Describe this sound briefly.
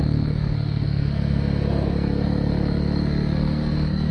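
Motorcycle engine running while riding, its pitch repeatedly rising and falling with throttle and gear changes.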